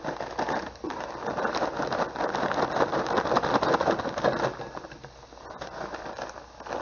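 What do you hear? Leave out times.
Plastic frozen-vegetable bags crinkling and rustling as they are handled and opened, in long spells, with a couple of sharp knocks.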